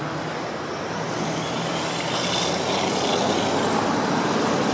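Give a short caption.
Road traffic at a roundabout.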